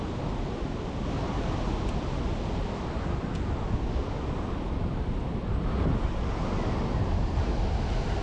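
Water rushing out through the open gates of a dam, a steady turbulent rush of heavy current, with some wind on the microphone.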